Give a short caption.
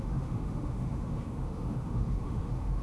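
Car driving along a paved road, heard from inside the car: a steady low rumble of tyres and engine.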